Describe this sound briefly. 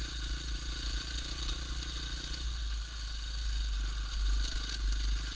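KTM EXC-F 450's single-cylinder four-stroke engine running as the bike is ridden off-road, the throttle easing off and picking up again several times, over a heavy low rumble of wind on the microphone and rattling of the bike over rough ground.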